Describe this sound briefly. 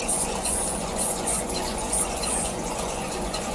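Aquarium water running and splashing in a steady trickle, with a few faint light ticks.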